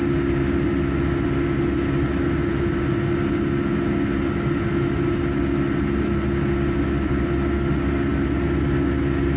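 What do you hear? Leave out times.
Boeing 757-200 jet engines and airflow heard inside the passenger cabin in flight: a steady, loud drone with a deep rumble and a few constant hum tones.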